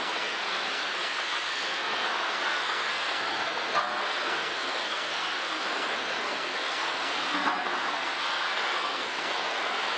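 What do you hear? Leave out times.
A steady, loud hiss like heavy rain, with two faint knocks late on.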